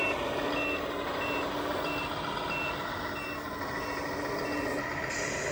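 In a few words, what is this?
reversing alarm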